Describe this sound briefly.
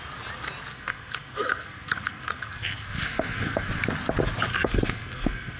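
A body-worn action camera's microphone picks up rustling and a run of short knocks and clicks as it moves against clothing.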